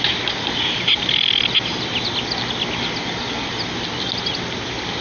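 Short high-pitched chirps and clicks from small wild animals, with a dense cluster about a second in, over a faint steady high hiss.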